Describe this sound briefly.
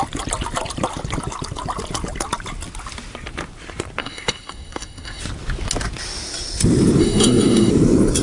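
Water poured from a plastic bottle into a Jetboil cooking pot, trickling faintly with small clicks.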